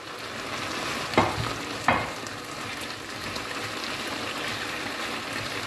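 Beef and vegetables sizzling steadily in a frying pan while being stirred with a wooden spatula, with two sharp knocks about one and a half seconds in and again about two seconds in.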